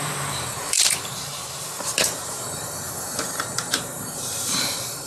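Sharp metallic clicks and clacks of hand tools being handled, the loudest about half a second in, another a second later, then a few lighter ticks.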